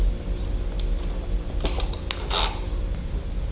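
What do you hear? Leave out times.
A few light clicks and taps over a steady low rumble.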